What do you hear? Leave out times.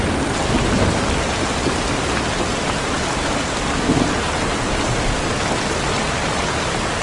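Steady rain falling, a faint even hiss, with a few brief soft low rumbles scattered through.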